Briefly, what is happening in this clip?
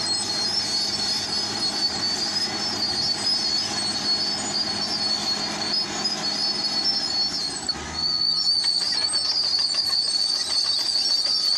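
Crawler bulldozer's diesel engine running steadily while the machine pushes sand, with a steady high-pitched whine throughout.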